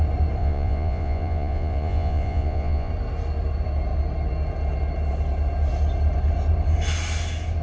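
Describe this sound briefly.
Norfolk Southern diesel freight locomotives with a double-stack container train, giving a heavy, steady low rumble as the consist draws away.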